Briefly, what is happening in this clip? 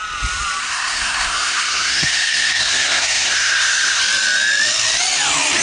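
WLToys Galaxy V353 RC quadcopter's electric motors and propellers whining, the pitch wandering up and down with the throttle. It grows louder as the quadcopter comes in close.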